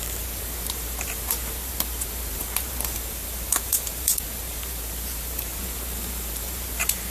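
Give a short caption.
LEGO Technic plastic parts clicking together as blue friction pins are pressed into a black Technic beam: a scattering of sharp, separate clicks.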